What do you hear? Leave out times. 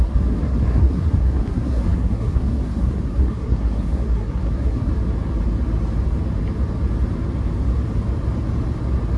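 Scania P410 truck's six-cylinder diesel engine and its tyres on snow, heard from inside the cab while driving at a steady pace: a continuous low rumble.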